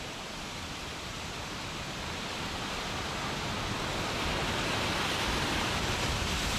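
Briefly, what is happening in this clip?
Large surf crashing against a lava-rock sea cliff.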